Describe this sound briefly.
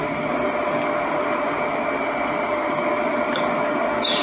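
Steady hum and hiss of the cooling fans in a network rack, carrying faint steady tones, with a few faint clicks.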